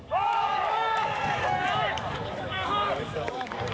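Several voices suddenly shouting and cheering together at a goal being scored, starting under a second in and dying down after about three seconds, followed by a few sharp claps.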